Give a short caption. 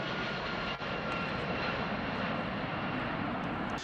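Jet airliner engines in three edited clips. First an Airbus A310 freighter on its takeoff roll with the engines at high power.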